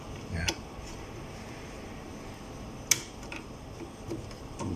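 A few small clicks at the chuck of an inLab MC XL milling unit's motor as the bur-change key is turned, one sharp click about three seconds in standing out, over a faint steady hum.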